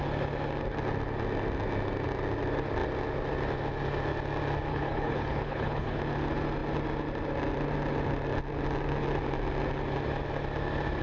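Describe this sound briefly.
Motorcycle engine running at road speed, its pitch rising and falling a little through the bends, under steady wind and road rumble on the bike-mounted microphone.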